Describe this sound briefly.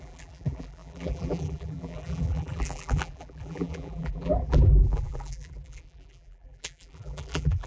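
Handling clicks and jingling keys in the cab of a 2015 VW Transporter.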